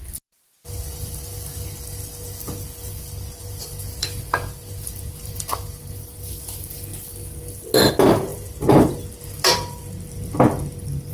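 A wooden spatula stirring and scraping chopped vegetables in a stainless steel pan, with faint light clicks. About eight seconds in come five sharp knocks and clinks as the spatula and a ceramic bowl strike the pan and bowl rim while the vegetables are scraped out of the bowl.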